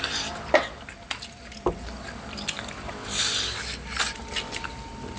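Close-up eating sounds of spicy braised chicken feet: wet smacks, sucking and small clicks as the meat is chewed off the bones, with a brief hiss a little past the middle.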